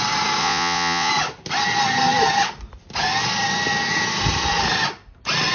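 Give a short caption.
Electric food chopper running in pulses to mince swordfish.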